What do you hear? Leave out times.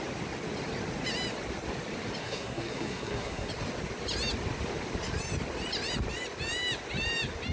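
Steady surf breaking on a beach, mixed with wind, while gulls call overhead: a few scattered calls.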